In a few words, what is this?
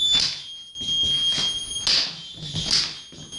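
belt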